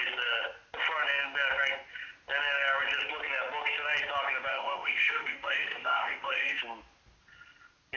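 Speech only: a person talking over a telephone line, the voice narrow and thin.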